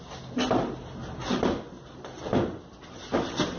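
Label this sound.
punches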